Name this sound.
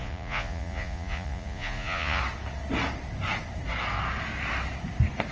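pet brush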